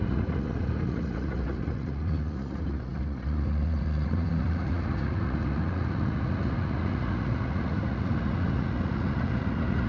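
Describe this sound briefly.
Shantui SD16E crawler bulldozer's diesel engine working under load as the blade pushes soil, a loud, steady low drone.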